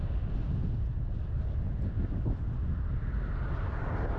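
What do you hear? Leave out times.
Wind buffeting the microphone: a steady low rumble.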